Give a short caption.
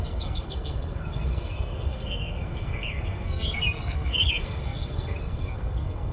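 Several songbirds singing in a spring forest: scattered chirps and short whistled notes.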